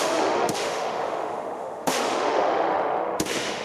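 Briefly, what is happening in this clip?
Small consumer firework battery (Leslie 'Gold' cake, 50 g net explosive mass) firing its shots.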